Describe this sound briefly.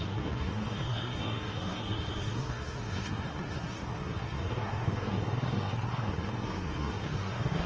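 Road traffic running steadily, with vehicle horns tooting.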